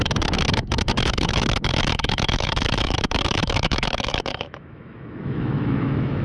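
A GoPro action camera tumbling and scraping along asphalt at speed after falling off a motorcycle: a loud, dense crackle of rapid clicks and knocks. It stops suddenly about four seconds in as the camera comes to rest, and after a brief lull a low steady rumble follows.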